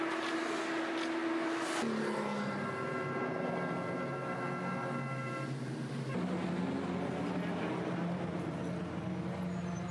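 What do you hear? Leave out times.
Race car engines running at idle, a steady engine drone with mechanical noise.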